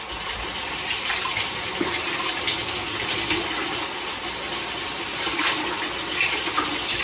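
Chicken pieces frying in a wok with garlic and onion: a steady sizzle with scattered small pops and crackles.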